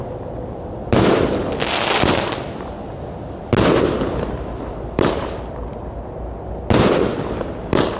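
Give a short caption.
A 25-shot 30 mm fireworks cake firing.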